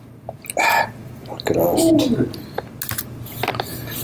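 Sharp clicks of a tablet pen, two or three near the end, after a short breath and a brief murmured hum from a man's voice.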